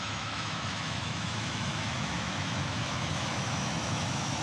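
Jet airliner flying low on its landing approach, landing gear down: a steady, loud engine rumble with a faint high whine above it.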